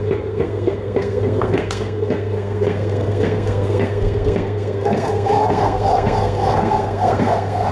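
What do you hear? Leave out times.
A rapid run of about fourteen hammer blows on a steel chisel wedged in a bench-vice-held clamp, driving it in to open out the bent jaw. After a short pause, an Elliott 10M metal shaper starts running with a steady hum.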